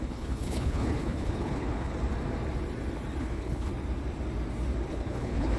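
Diesel engine of a Scania R tractor unit idling steadily, a low even running with no change in speed.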